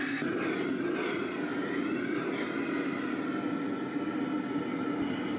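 High-powered gas wok burner roaring steadily under a wok, with food sizzling as it is stir-fried with a metal ladle.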